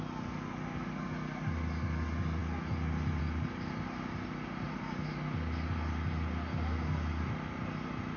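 Portable generator's small gasoline engine running steadily, together with the electric blower that keeps the inflatable water slide up: a continuous mechanical hum.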